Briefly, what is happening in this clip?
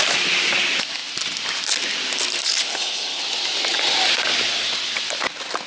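Cardboard and kraft packing paper being handled: paper crinkling and cardboard rubbing and scraping, with sharp crackles and snaps as a box flap is pried open.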